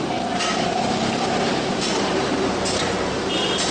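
Sharp clinks and knocks of dishes and utensils, four of them about a second apart, over a steady background din.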